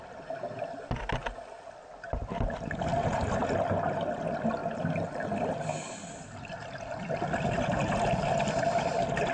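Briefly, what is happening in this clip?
Scuba diver breathing through a regulator underwater: long bubbling, rumbling exhalations alternating with short hissing inhalations, repeating several times.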